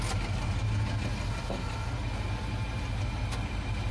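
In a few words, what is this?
truck engine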